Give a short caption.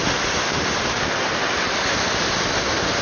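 Sea surf surging and washing over shoreline rocks, with wind on the microphone.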